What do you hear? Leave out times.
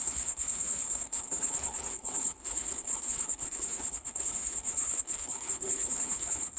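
A cricket trilling steadily: one high, unbroken chirring that pulses rapidly and evenly, over a faint low background rumble.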